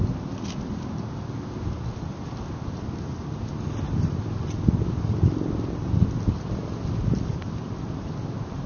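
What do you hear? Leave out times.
Small wood fire burning with faint crackles and a few sharp pops, over a low steady background rumble.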